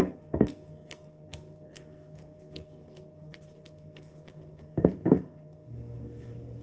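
Gloved fingertips pressing dimples into soft, wet yeast dough in a baking dish: a few short knocks, two near the start and two more about four and a half seconds in, over a faint steady hum.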